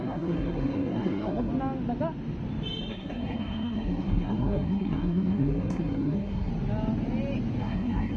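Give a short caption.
Steady road traffic noise from passing vehicles, with people talking over it.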